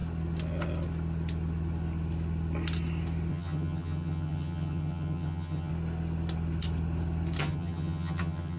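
Scattered clicks and light rattles from a plastic case of steel impact-driver bits being handled and shut, the loudest click about seven seconds in. A steady low hum runs underneath.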